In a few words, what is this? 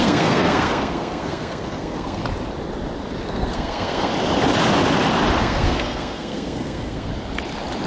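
ocean waves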